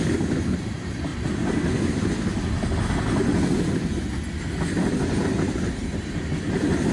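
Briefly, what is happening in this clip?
Loaded ethanol tank cars of a freight train rolling past.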